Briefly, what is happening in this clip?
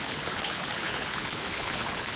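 Steady rain falling on surfaces, an even hiss with a few sharper drop taps.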